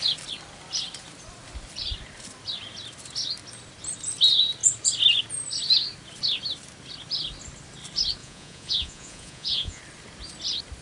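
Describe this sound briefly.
Wild birds calling in woodland: scattered calls early on.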